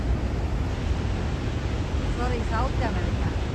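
Niagara's Horseshoe Falls heard from close by: a steady, dense rush of falling water and churning spray, with no let-up.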